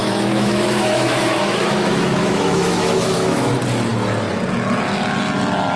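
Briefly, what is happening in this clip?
Several street stock race cars' engines running hard around a dirt oval, loud and steady, with overlapping engine notes rising and falling as the cars lap.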